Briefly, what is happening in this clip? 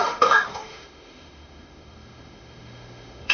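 Metal spoon clinking against dishes as marinade is spooned out.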